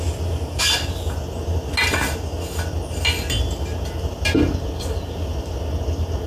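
An insulated metal bottle being handled: a few short metallic clinks as its lid is worked off, and a louder knock about halfway through as it is set down on a wooden counter, over a steady low hum.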